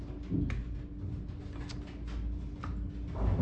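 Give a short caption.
Steel bracket from an AMF 82-30 respot cell being clamped and bent straight in a bench vise: scattered metal clicks and scrapes.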